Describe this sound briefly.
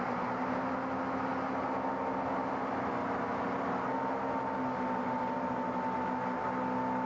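Motorboat engine running steadily at water-skiing tow speed, a constant hum whose pitch shifts slightly now and then, over the rushing water of the boat's wake.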